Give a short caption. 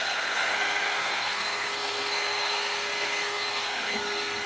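Electric heat gun running: a steady rush of blown air with a high whine and a low hum.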